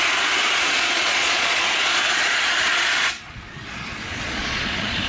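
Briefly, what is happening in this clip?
Steam locomotive's cylinder drain cocks blowing off steam in a loud, steady hiss as it starts away with its train.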